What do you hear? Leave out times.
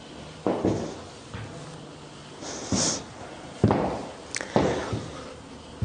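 High heels of knee-high leather boots tapping on a hard studio floor as the wearer shifts and turns.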